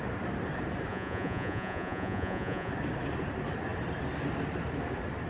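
Steady low outdoor rumble with no distinct event, from distant traffic and rail activity around a rail yard.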